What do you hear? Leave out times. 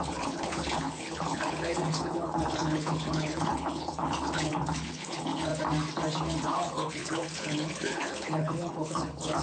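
Wooden pestle churning and grinding a wet, milky herbal mixture in a large ceramic mortar.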